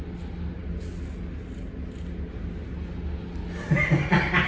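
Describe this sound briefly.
Straight razor scraping a lathered scalp in short, quick strokes, faint over a steady low hum.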